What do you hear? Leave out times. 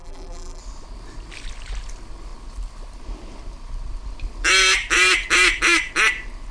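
Duck quacking in two runs.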